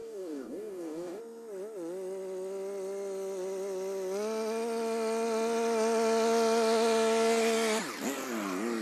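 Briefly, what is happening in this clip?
Diesel farm tractor engine pulling a tine cultivator through soil, its note sagging and recovering in waves and stepping up and down in pitch a few times.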